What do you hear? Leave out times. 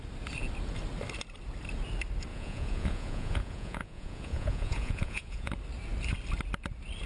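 A hooked barbel splashing and thrashing in shallow river water as it is drawn in on the line, over the steady rush of the river and a low rumble.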